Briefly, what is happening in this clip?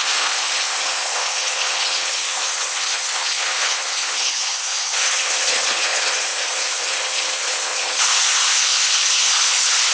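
Angle grinder with an abrasive disc sanding rust off a cast-iron coal iron: a steady motor whine under a rough hiss that swells and eases as the disc is pressed on and lifted off the metal.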